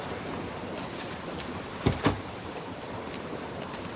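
Steady ocean surf breaking on a beach, with two quick thumps close together about halfway through.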